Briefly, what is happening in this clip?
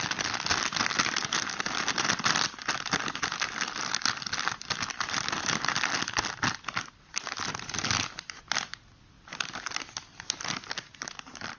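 Crinkly plastic snack packets and a foil chocolate wrapper being handled, pressed and rubbed by fingers: dense crinkling and crackling.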